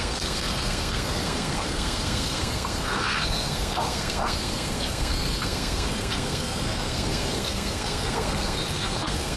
Soundscapes > Nature
Panormos Bay lake with ducks
Atmospheric recording of a lake and its inhabitants, the ducks. Some birds can be heard as well. This is a 16-bit stereo recording. Recorder used: Olympus LS-11 linear PCM recorder.
Bay, birds, field-recording, Greece, lake, Mediterranean, morning, nature, Panormos, water